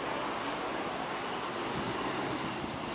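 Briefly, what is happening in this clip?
Aircraft engine noise at an airport: a steady rushing sound from a Short SD3-60 twin turboprop landing and rolling out.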